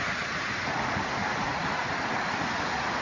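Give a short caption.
Ocean surf breaking and washing up a sandy beach, a steady rushing noise that swells and eases as each wave comes in.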